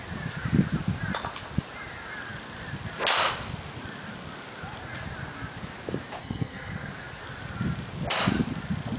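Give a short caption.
Golf club striking balls: three sharp clicks of clubface on ball.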